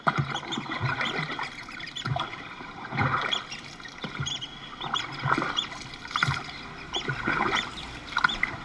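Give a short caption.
Water sounds of a canoe being paddled.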